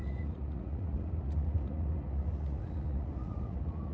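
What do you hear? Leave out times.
Steady low road and engine rumble inside a moving car's cabin. Over it, a person whistles a wandering tune in short phrases, softer than the rumble.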